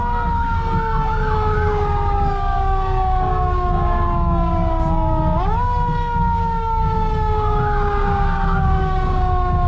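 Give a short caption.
Emergency vehicle siren sounding throughout.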